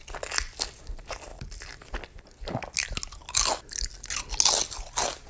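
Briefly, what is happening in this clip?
Close-miked eating of crunchy fast food: repeated crisp bites and crunching chews, in irregular bursts of cracks with no pauses of quiet.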